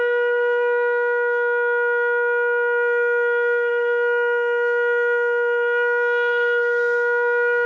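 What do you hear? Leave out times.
A conch shell (shankh) blown in one long, unbroken note of steady pitch.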